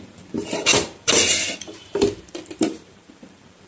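Handling noise of a veroboard and a small metal tool on a tabletop: a few light knocks and short scrapes between about half a second and three seconds in, the loudest about one and a half seconds in.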